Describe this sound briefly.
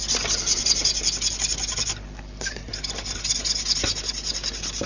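The felt-tip applicator of a Loctite plastics activator pen scratching and rubbing over the plastic of a TRS-80 Model 1 case, in strokes with two short pauses, priming the surfaces before gluing.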